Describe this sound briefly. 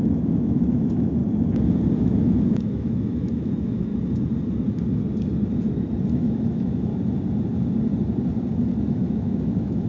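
Airbus A330-200 cabin noise in flight.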